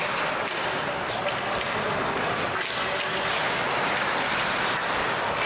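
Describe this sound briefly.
Steady ice-rink ambience during play: an even, noisy rush with skates on the ice and faint voices.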